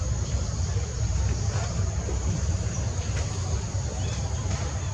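Steady high-pitched drone of insects, unbroken throughout, over a low rumble.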